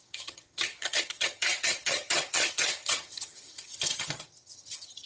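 Quick light taps and crinkles, about five a second for a couple of seconds and then a few more: a paper sachet of baking powder being tapped and shaken out over a bowl of flour.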